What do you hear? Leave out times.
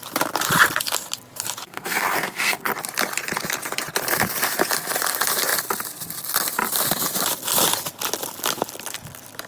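Plastic packaging crinkling and rustling as it is handled and opened: a glossy treat bag and the plastic wrapper around a towel.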